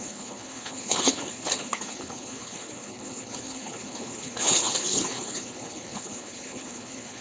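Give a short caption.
Wrapping paper rustling and tearing and a cardboard toy box being handled, in scattered short bursts over a steady low hiss.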